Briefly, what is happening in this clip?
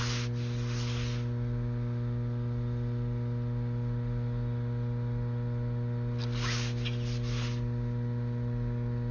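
A steady low hum with even overtones from the dam's plant machinery.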